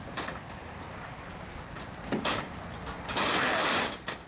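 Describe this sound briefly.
Wrestlers' bodies hitting the ring mat.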